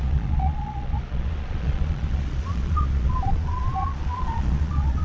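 Wind rushing over the microphone in flight, with a paragliding variometer beeping in short tones that step up and down in pitch as the climb rate changes. The beeps come in clusters: at the start, in the middle and near the end.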